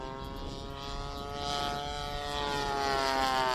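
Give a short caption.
Hawker Hurricane's propeller engine running as the aircraft flies overhead.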